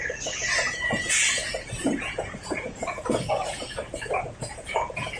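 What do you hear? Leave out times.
Automatic paper cup packing machine running: a rapid, irregular clatter of mechanical clicks and knocks.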